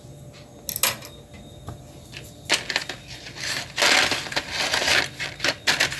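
Handling noise: rustling and crinkling with a few short clicks and knocks, loudest in a stretch of rustling about three and a half seconds in that lasts over a second.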